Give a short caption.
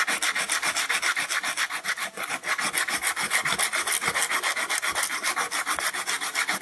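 Abrasive pad rubbed quickly back and forth around the cut end of a copper pipe, a fast, even scratching.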